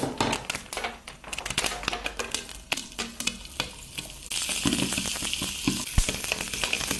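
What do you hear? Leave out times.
Popcorn kernels popping in hot oil in a pan, a fast crackle of sharp pops over sizzling.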